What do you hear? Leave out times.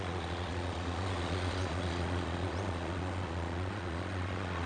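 Heavy diesel trucks climbing a hill past the roadside, engines running with a strong low hum.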